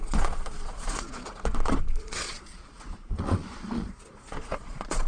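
Clear plastic shrink wrap torn and crinkled off a trading-card box, in irregular bursts of tearing and crackling.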